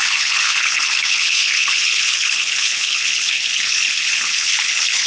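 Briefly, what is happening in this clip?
Flour-coated Indian mackerel deep-frying in a pan of hot oil, a steady high sizzle.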